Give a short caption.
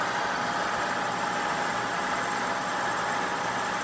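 Kearney & Trecker horizontal milling machine slab-milling a cast-iron power hammer crosshead with a helical roughing mill on the arbor: a steady cutting noise over the running spindle drive.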